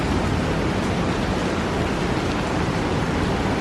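Torrential downpour: heavy rain pouring and splashing onto a flooding pavement, heard from beneath sidewalk scaffolding as a steady, unbroken rush.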